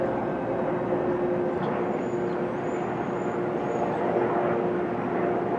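Steady shipyard background hum with a constant low tone, with a few faint high chirps midway and a sharp click near the end.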